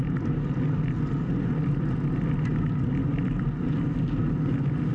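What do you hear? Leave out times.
Steady wind noise buffeting the microphone of a Garmin VIRB action camera on a road bicycle riding at speed.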